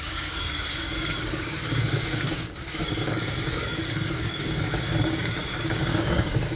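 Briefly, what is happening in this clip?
Cordless drill spinning a rotary brush rod inside a dryer vent duct, the rod rattling and scraping in the duct. The motor's high whine holds steady, dipping briefly several times.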